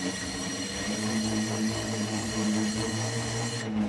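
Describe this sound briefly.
Bell-knife leather skiving machine (TAKING TK-802) running steadily as a piece of leather is fed through and skived.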